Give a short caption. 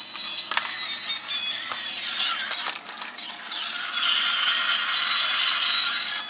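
Walking toy dogs' small battery motors and plastic gear trains whirring and clicking as their legs step, with thin steady high tones over the rattle.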